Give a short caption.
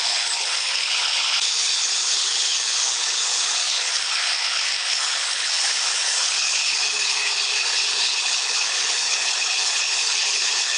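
Electric angle grinder with a thin cut-off disc cutting through rusty steel plate: a continuous high, hissing grind over the motor's whine. The whine sags in pitch when the disc bites harder and recovers several times.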